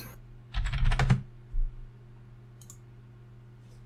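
Computer keyboard keystrokes: a quick run of clicks about a second in, then a few faint scattered clicks, over a steady low electrical hum.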